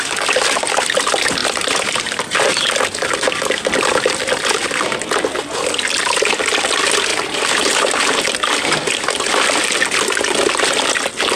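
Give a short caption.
Wet red dirt crumbled by hand into a tub of muddy water: lumps breaking off and splashing in, and hands sloshing through the thick mud slurry, with a continuous crackly wet splashing.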